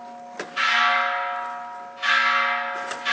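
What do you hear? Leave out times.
A Buddhist ritual bell struck again and again, the strokes coming closer and closer together until they run into one continuous ringing, with several tones sounding throughout.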